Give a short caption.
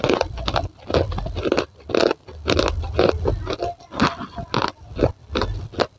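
Small baked clay pieces bitten and crunched between the teeth, close to a clip-on microphone.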